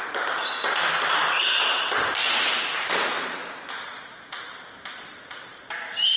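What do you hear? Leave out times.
Table tennis ball being hit back and forth, clicking sharply off the rackets and the table in quick trains, with a short echo after each hit.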